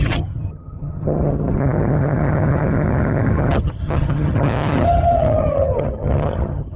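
Snowboard riding through deep powder, with a loud rush of snow spray and wind on the helmet camera's microphone. A sharp knock about three and a half seconds in comes as the board lands a cliff drop into a cloud of snow. A short falling tone follows about a second later.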